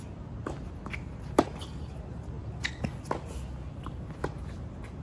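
Tennis rally on a hard court: a series of sharp pops from the ball off racket strings and bouncing on the court, the loudest about one and a half seconds in.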